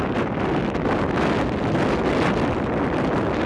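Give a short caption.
Wind buffeting the camera's microphone in a steady, loud rumble.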